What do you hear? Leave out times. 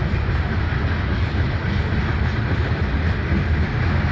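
Freight train's covered hopper cars rolling past close by.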